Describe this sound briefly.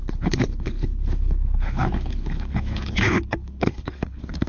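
Action camera being handled and refitted on a car's steering wheel hub: rubbing and scraping of hands and the mount against the wheel's plastic, with many sharp clicks and knocks. A low steady hum of the idling car engine runs underneath.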